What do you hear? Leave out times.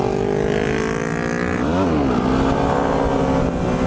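Yamaha WR250R single-cylinder engine heard from the rider's seat, revving up and down through the gears with its pitch climbing and dropping repeatedly.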